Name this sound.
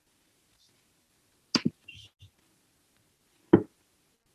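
tap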